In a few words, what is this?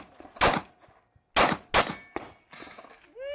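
pistol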